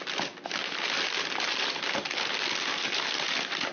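Brown kraft packing paper crinkling and rustling as it is handled and pulled out of a shipping package by hand.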